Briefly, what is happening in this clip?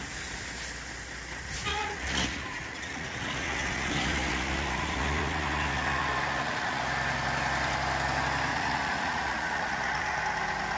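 Heavy diesel dump truck running with its bed raised while it dumps and spreads a load of gravel rock, with the rock sliding and rattling out of the bed.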